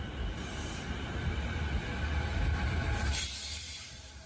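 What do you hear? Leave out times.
JR E233-series 5000 electric train pulling away from the platform: its inverter-driven traction motors whine in several tones that rise in pitch as it gathers speed, over a low rumble of wheels and bogies that swells.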